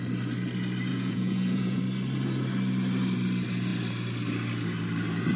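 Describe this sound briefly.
1/6-scale RC M3 half-track driving over dry grass.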